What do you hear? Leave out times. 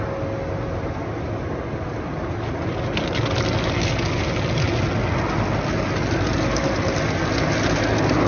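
Tunnel car wash heard from inside the car: water and foam spraying onto the glass and cloth wash material scrubbing over the body, over a steady low rumble.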